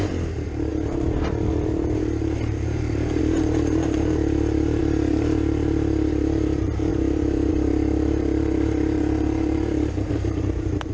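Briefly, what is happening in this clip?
Kawasaki Bayou ATV's single-cylinder four-stroke engine running under way at a steady pace.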